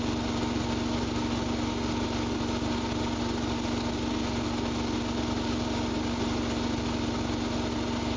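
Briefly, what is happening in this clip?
Siemens iQ front-loading washing machine running mid-cycle, its drum motor giving a steady mechanical hum.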